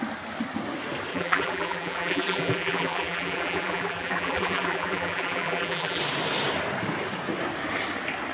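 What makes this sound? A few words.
water wheel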